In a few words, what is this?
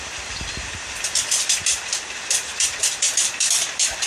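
rain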